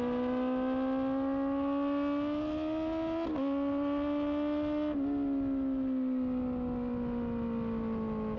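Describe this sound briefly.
2021 Kawasaki ZX-10R's inline-four with an SC-Project exhaust, heard on board at track speed.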